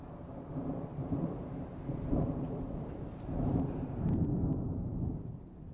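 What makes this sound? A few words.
thunder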